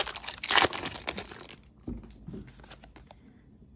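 Foil wrapper of a Pokémon trading-card booster pack crinkling and tearing open for the first couple of seconds, then quieter light rustles and clicks as the cards are handled.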